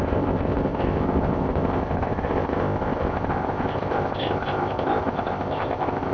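Motorcycle engine running steadily at cruising speed, mixed with wind and tyre noise from riding on a gravel road, heard from a helmet-mounted camera.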